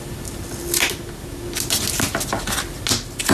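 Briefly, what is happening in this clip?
Cardstock and double-sided score tape being handled on a craft table: irregular sharp clicks and taps with short rustles of paper and peeled tape liner.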